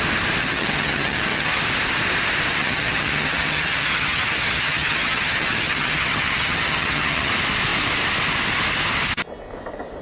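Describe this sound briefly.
Beehive fireworks rack firing a mass of bottle rockets at once into the crowd: a very loud, dense, unbroken hiss and crackle.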